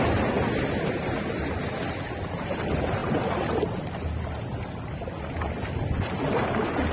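Small sea waves washing against rocks, with wind on the microphone. The wash is loudest at the start and slowly eases off, with smaller swells later.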